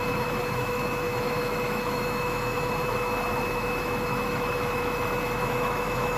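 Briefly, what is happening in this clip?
Steady helicopter noise heard from inside the cabin: an even rushing with a constant whine from the engine, unchanging throughout.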